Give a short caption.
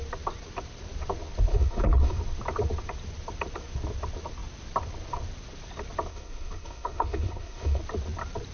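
A fishing kayak on the water: small knocks and clicks against the hull with a low rumble of water.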